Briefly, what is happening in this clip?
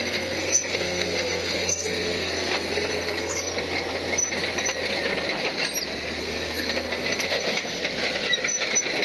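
Crawler bulldozer working: its diesel engine running steadily while the steel tracks clank and squeal, with scattered metallic clicks.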